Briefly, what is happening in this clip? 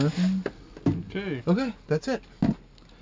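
Trash being rummaged through in a dumpster: plastic bags rustle and cardboard boxes scrape as they are shifted with a reach pole, in uneven stretches broken by a few sharp knocks.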